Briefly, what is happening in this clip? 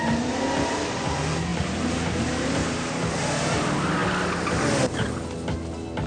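1958 Plymouth Fury's V8 engine revving hard in repeated rising pulls as the car accelerates.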